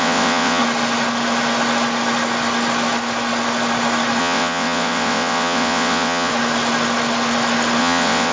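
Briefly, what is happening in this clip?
Vertical milling machine running with a steady hum while an end mill cuts a 5/8-inch keyway full depth (5/16 inch) in one pass. The shaft is on a slow power feed of half an inch per minute under flood coolant.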